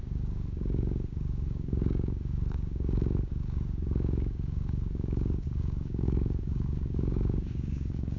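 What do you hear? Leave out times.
Domestic cat purring steadily, the low purr swelling and easing in an even rhythm with each breath.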